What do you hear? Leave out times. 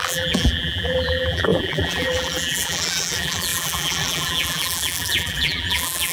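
Outdoor animal sounds.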